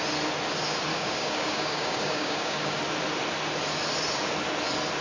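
A steady mechanical hum with a rushing noise behind it, holding at one level throughout.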